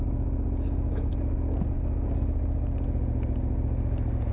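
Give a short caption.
KTM 1290 Super Adventure's V-twin engine running at low, steady revs while riding slowly on a dirt forest track.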